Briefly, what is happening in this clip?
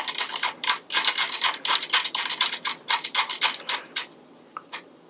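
Axle nut being spun by hand onto the threaded axle of an e-bike rear hub motor.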